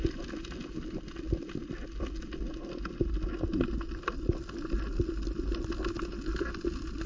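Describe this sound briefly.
Muffled underwater water noise from a spearfisher swimming at night: sloshing and bubbling around the submerged camera.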